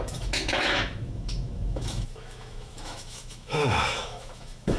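A man's heavy breaths and a sigh, with a few small clicks of parts and tools being handled.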